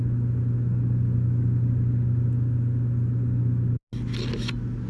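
Steady low room hum, the loudest sound throughout. It breaks off for an instant about four seconds in, followed by a brief rustle and a light tap as soap bars are handled on paper.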